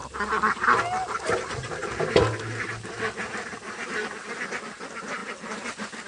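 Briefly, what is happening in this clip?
A flock of birds calling, many short overlapping calls at once.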